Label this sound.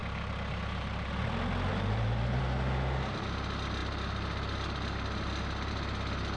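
tractor engine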